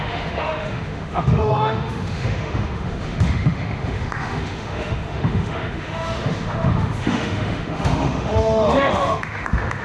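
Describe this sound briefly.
Dodgeballs being thrown, bouncing and hitting on an indoor court in a large sports hall, a run of irregular thuds and smacks under players' distant shouts and chatter.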